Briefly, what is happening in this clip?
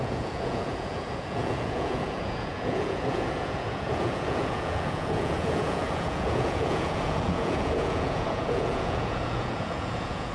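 Electric train passing on the tracks.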